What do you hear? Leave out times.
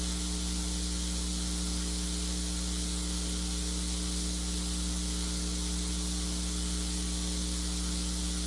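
Steady low electrical hum with a layer of hiss: the recording's noise floor.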